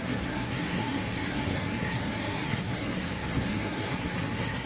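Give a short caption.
Steady cabin noise inside a Boeing 787-8 in flight: the rush of airflow and the engine hum, with a thin steady whine over a heavy low rumble.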